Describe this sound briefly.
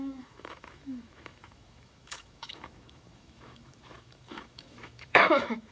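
A person chewing close to the microphone.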